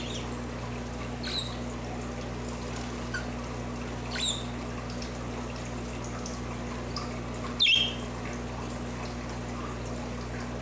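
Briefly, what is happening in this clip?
Budgerigars giving a few short, high chirps, spaced out.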